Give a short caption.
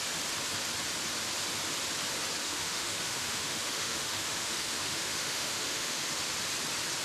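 Waterfall pouring into its pool: a steady, even rush of falling water.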